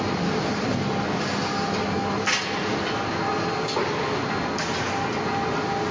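Steady din of flywheel mechanical presses running on a hot-forging line, with a sharp metallic clank about two and a half seconds in and fainter clanks a little over one and two seconds later.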